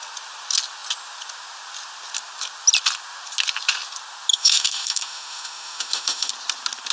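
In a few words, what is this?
clicks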